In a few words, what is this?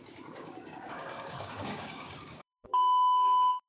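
concrete mixer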